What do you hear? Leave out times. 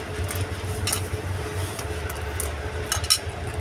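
Street traffic going past.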